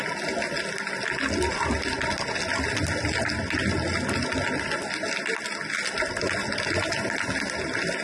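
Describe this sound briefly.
Underwater ambience picked up by a GoPro in its housing on a scuba dive: a steady crackle of countless small clicks.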